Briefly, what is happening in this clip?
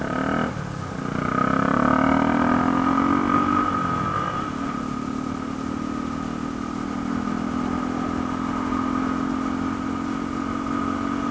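Yamaha M-Slaz motorcycle's single-cylinder engine running under way.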